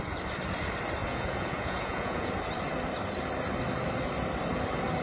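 Diesel engine of a Volvo car-carrier semi-truck running, a steady low rumble. Birds chirp over it throughout in quick runs of short, high, falling notes.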